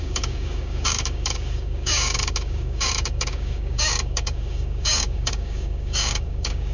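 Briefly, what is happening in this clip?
Latched car seat belt buckle creaking and clicking irregularly, over and over, over a steady low hum in the cabin: the unwanted buckle noise the owner is showing as a fault.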